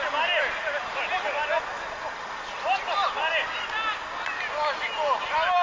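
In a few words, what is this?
shouting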